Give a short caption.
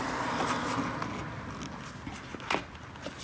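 Rubber door-opening weatherstrip on a 2005 Ford Escape being pressed and worked onto the body flange by hand: soft rubbing and scraping, with a few sharp clicks.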